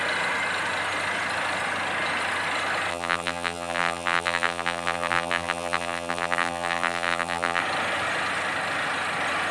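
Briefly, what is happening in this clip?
Truck-mounted borewell drilling rig running steadily: the engine and air compressor drone together with the rush of compressed air blowing water and slurry up out of the bore.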